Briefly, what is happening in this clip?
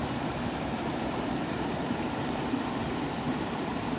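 Mountain creek water running and splashing over rocks in small cascades: a steady rush.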